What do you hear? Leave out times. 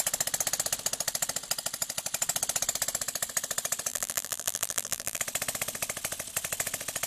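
Stihl 4-MIX single-cylinder four-stroke engine, converted for RC use, running on a test stand and spinning a propeller.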